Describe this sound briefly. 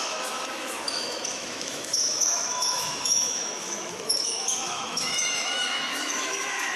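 Sounds of an indoor futsal game: the ball being kicked and bouncing on a wooden hall floor in repeated sharp knocks, with players and spectators calling out, all echoing in a large gym hall.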